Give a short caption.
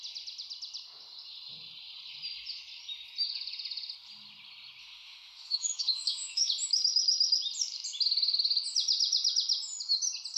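Birds chirping and trilling in a busy chorus of high, rapid calls that swell and fade in waves.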